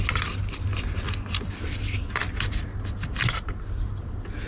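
Scattered small clicks and taps of a hand driver, bolt and plastic sensor being handled as the MAP sensor is unbolted and pulled off the intake manifold, with one sharper click about three and a half seconds in.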